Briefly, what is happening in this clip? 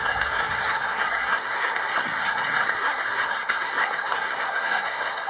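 Class 47 diesel sound from a LokSound V5 decoder (Legomanbiffo sound file) in a model locomotive: the Sulzer 12LDA28 engine runs steadily at low power as the loco crawls along. It plays through the model's small on-board speaker, so it sounds thin, with little bass.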